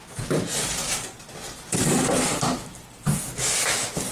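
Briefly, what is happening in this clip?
Cardboard box being cut and handled: a box-cutter blade scraping through the cardboard along the fold, with flaps rustling and knocking. The scraping is irregular.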